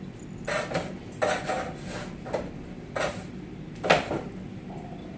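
Cookware clattering on a stovetop: a pan and utensils being handled and set down, making a string of short knocks and metal clinks, the loudest about four seconds in.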